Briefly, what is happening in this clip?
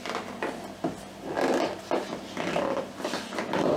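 Metal spoon scraping and knocking against an aluminium bowl of mashed raspberries, and light plastic food containers clattering as they are handled and filled, in irregular bursts of clicks and scrapes.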